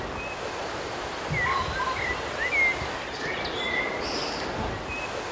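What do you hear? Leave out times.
Birds chirping outdoors: short, soft chirps and whistles over a faint hiss.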